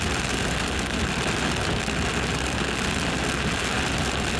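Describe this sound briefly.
Steady noise inside a car driving through heavy rain: engine and tyres on a wet road, with rain hitting the windscreen and body.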